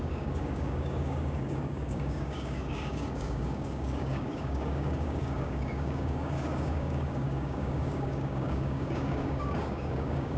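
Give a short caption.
Diesel engines of a Zoomlion crawler bulldozer and a Hyundai 220LC-9S excavator running steadily, with clanking of the steel tracks and rock being pushed.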